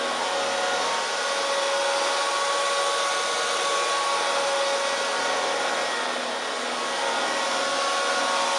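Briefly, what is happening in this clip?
1935 Hoover Junior 375 upright vacuum cleaner running on carpet as it is pushed about: a steady motor whine over a rushing of air. The level dips slightly a few times.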